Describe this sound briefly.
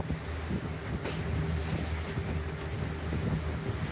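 Boat engines running steadily under way, with wind buffeting the microphone and irregular sharp knocks as the boat rides through choppy water.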